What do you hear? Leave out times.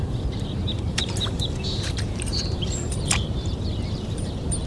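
Irregular light metallic clicks and ticks from a baitcasting reel and rod being worked during a lure retrieve, over a steady low rumble of wind and water.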